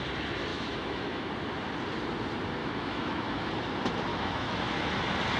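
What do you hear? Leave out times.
Passenger train hauled by a DB class 218 diesel locomotive approaching, its diesel engine and running noise growing steadily louder.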